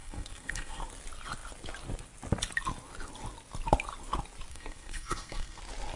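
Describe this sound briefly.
Crunching bites into a lump of frozen cola ice, with many sharp irregular cracks, and melted cola dripping into a bowl below.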